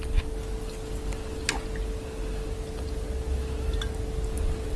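Hands pulling apart a piece of stewed lamb in okra sauce: soft wet squishes with a few sharp clicks, near the start, about half a second in and around one and a half seconds in, over a steady low hum.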